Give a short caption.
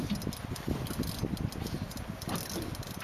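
Fishing reel being cranked, its gears and pawl giving a run of quick, uneven clicks.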